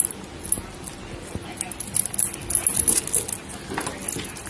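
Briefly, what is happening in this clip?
Light, irregular clicking and scratching as kittens scramble and bat at a wand toy on a rough wooden coffee table.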